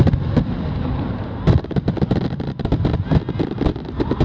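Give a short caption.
Fireworks display: aerial shells bursting in a dense barrage.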